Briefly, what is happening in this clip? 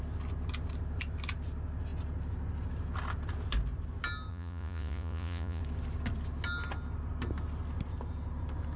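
Heavy diesel truck engine idling steadily.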